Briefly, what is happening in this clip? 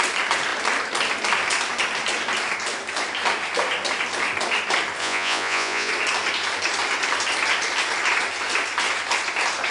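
An audience applauding steadily: many people's hand claps merging into a continuous patter.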